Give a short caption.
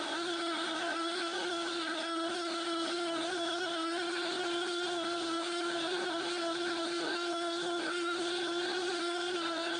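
Vitamix Venturist V1200 blender motor running.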